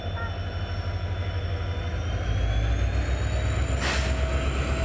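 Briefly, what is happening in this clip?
Heavy low rumble of a train passing on the next line, hauled by a WDP4D diesel locomotive.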